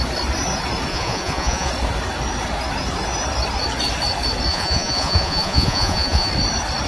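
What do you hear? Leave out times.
Insects trilling in a rapid pulsing chirp that drops out and resumes a few times, over a faint low rumble.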